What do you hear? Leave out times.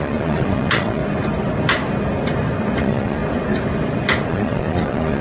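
A control button clicked about a dozen times at uneven intervals, each press a short, sharp click, stepping the thermal camera through its colour palettes.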